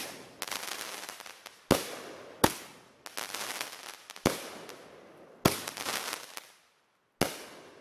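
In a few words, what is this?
fireworks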